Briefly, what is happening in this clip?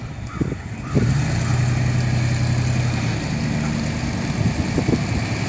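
Ford Expedition's V8 engine running as the SUV is driven slowly at low speed.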